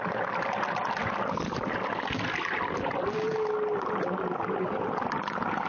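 Shower water pouring onto a phone sealed inside a condom, heard through the phone's own microphone: a loud, muffled, steady rushing.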